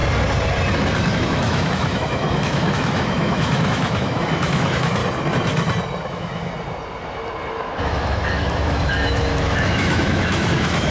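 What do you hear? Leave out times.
VIA Rail passenger train passing at speed.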